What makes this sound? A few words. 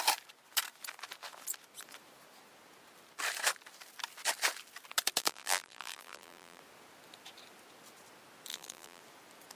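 snow shovel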